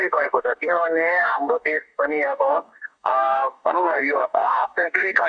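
Only speech: a man talking steadily with short pauses, his voice coming over a telephone line.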